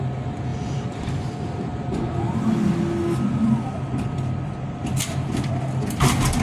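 Glass-front drink vending machine vending a bottle: the delivery mechanism's motor hums steadily, then several sharp knocks and a clatter about five and six seconds in as the bottle is released toward the delivery bin.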